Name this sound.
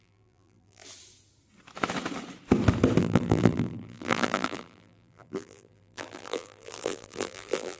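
candy wrapper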